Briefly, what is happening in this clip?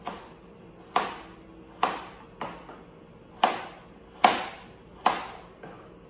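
Kitchen knife slicing carrots on a cutting board.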